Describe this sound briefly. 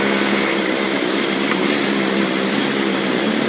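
Steady hum of city traffic.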